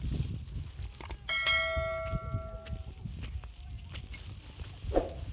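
A single bell-like metallic ring: one sharp strike about one and a half seconds in, ringing on in several clear tones that die away over about a second and a half. A few dull knocks and a low background rumble lie under it.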